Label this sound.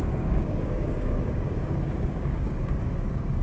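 car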